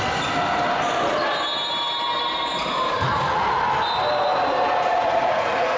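Volleyball rally in a reverberant gymnasium: the ball struck hard at the start, with players' voices calling out amid the echoing hall noise.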